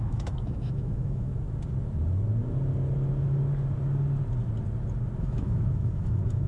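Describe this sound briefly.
In-cabin sound of a 2015 Buick Encore's 1.4L turbocharged Ecotec four-cylinder on a test drive: a steady low engine and road rumble. The engine note rises as the car accelerates and drops back several times, as at gear changes.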